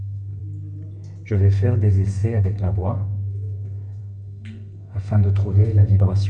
Rimogne, France - Singing underground mine
Into the underground slate quarry, I found a reverberation tunnel. It's always the same : small tunnel, smooth walls, everything straight ahead, a ceiling diminishing very slowly. Only one place works and considering that the tunnel is big or small, only one note works. In order to show aporee audience how sounds reverberate in a slate quarry, I sing a few notes. Unederground mines are so funny !
February 2018